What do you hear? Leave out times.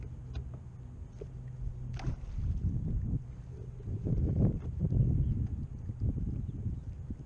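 Small electric trolling motor on a fishing kayak humming steadily, cutting out and back in a few times.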